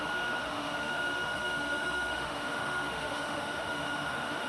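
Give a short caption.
A Nova Bus RTS-06 transit bus's Detroit Diesel Series 50 inline-four diesel running, heard from inside the bus, with a steady high-pitched whine over the engine.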